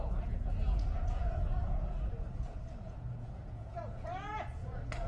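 Ballpark ambience through the broadcast crowd mic: a steady low rumble with faint scattered clicks, and a distant voice calling out about three and a half to four and a half seconds in.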